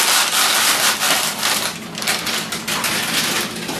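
Small crisp squares of baked unleavened bread sliding off parchment paper into a plastic container: a fast dry clatter of many pieces with paper rustling, densest for the first two seconds and then thinning out.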